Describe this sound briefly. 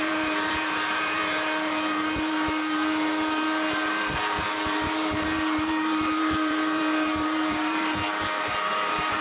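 Copy lathe running and cutting several square ash blanks into round froe handles at once. A steady machine hum with one strong tone sits under the hiss of wood being cut and chips thrown, with irregular low knocks throughout.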